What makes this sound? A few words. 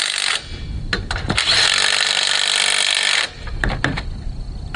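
impact wrench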